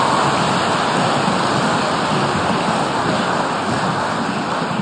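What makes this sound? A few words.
applause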